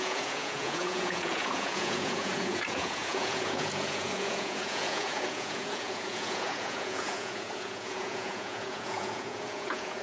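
Water sloshing and lapping against a small fishing boat's hull as passing boats' wakes rock it, over the steady hum of a boat motor. A sharp knock about two and a half seconds in and a fainter one near the end.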